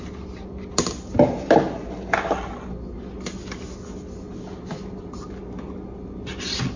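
A metal spoon clicks against a bowl about four times in the first two and a half seconds while thick sauce is scraped out, then only faint scraping.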